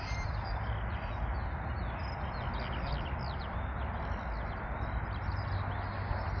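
Small birds chirping in quick short calls over a steady low outdoor background noise.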